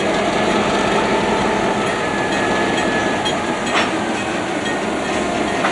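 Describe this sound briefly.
Diesel switching locomotives moving through a grade crossing.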